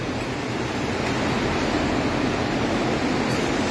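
Steady hissing noise of a working milking parlour, its milking machines running with the units attached to the cows.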